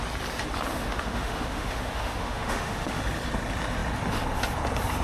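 Heavy diesel truck engine running steadily with a low drone, growing a little louder near the end, with a few faint clicks.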